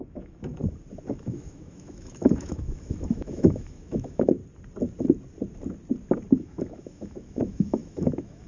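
Small waves slapping and knocking irregularly against a kayak's hull, about two to three knocks a second, over a steady faint high hiss.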